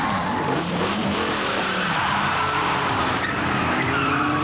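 Car engine revving up and down while its tyres squeal and skid in hard, fast driving.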